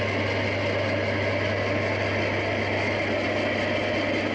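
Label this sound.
band saw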